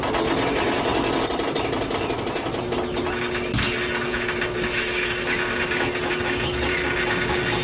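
Fast, steady mechanical rattling, with one sharp click about four seconds in and a steady low hum through the second half.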